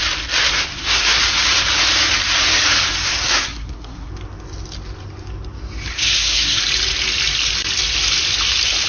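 A plastic bag rustling and crinkling as it is handled in a sink for the first few seconds. About six seconds in, a kitchen tap is turned on and water runs steadily into the sink.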